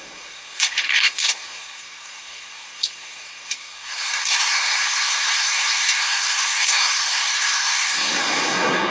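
Sharp, scattered clicks and taps of a carving knife working into a wax candle: a quick pair about half a second in, a few lighter ticks, then single louder clicks about halfway and near the end. A faint steady hiss comes in a little past the middle.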